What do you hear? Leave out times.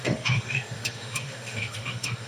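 Aluminium drink cans being slid and set down on a wire cooler shelf.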